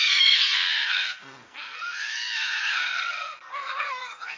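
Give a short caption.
Canada lynx yowling: long, wavering wails that rise and fall in pitch, each ending in a quick downward drop.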